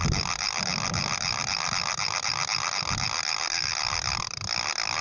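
Wind buffeting the microphone: an irregular low rumble under a steady hiss, which cuts off abruptly near the end.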